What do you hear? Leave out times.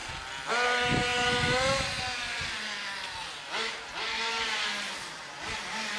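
Small two-stroke nitro glow engine of an HPI MT2 radio-controlled monster truck. Its high-pitched whine rises and falls again and again as the throttle is opened and closed around the track.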